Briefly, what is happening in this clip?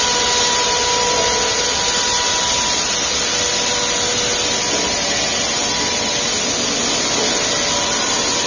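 Circular knitting machine running.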